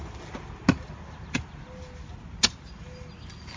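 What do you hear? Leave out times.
A digging tool chopping into the soil and roots, about eight sharp, irregular strikes.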